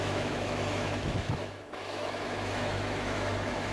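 Refrigeration condensing unit running: the three-phase compressor's steady hum with the condenser fan's rush of air, heard close up. The sound dips briefly a little under two seconds in.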